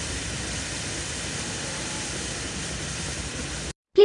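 Copper wire reacting in piranha solution (sulfuric acid and hydrogen peroxide), the solution fizzing and bubbling in a steady hiss, played fast-forward. This is the exothermic reaction dissolving the copper to form copper sulfate. The sound cuts off abruptly near the end.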